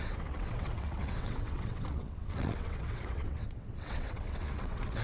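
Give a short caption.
Downhill mountain bike riding fast over a dirt and gravel trail: wind buffeting the microphone in a heavy low rumble, with tyre noise and the bike's rattles and clicks over small bumps.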